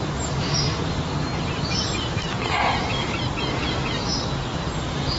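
A small bird calling: four short, high chirps roughly a second apart, faint over a steady low background hum, with a brief soft rustle about halfway through.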